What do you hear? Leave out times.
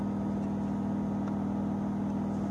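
Fluval FX6 canister filter's pump motor running with a steady hum, unprimed and running dry with no water poured into the canister.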